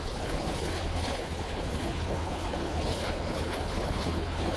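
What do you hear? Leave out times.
Wind buffeting the microphone over the rush and splash of water along the hull of an electric RIB running at speed through a light chop. The electric motor itself is not heard.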